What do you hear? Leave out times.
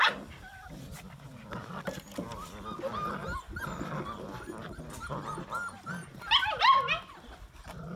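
Six-week-old Belgian Malinois puppies yipping and growling as they tug at a cloth in play. Short high-pitched yips come in clusters.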